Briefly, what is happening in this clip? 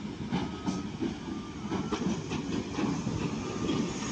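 Pakistan Railways HBU-20 diesel-electric locomotive 8079 arriving with its passenger train, its engine drone and wheel noise growing steadily louder as it comes up close and passes. A few short knocks come from the wheels over the track.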